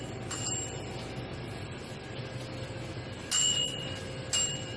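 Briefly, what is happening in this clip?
Steady low hum of a convenience store's background, with a few short, high checkout beeps from a barcode scanner as a customer's items are rung up.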